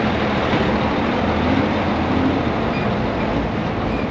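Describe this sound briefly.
Heavy diesel truck engines running.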